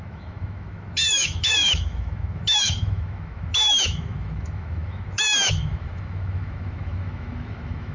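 Blue jay giving five loud calls, each under half a second, spaced irregularly over about four seconds, over a low steady background rumble.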